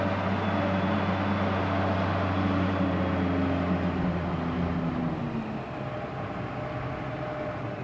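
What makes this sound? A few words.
dump truck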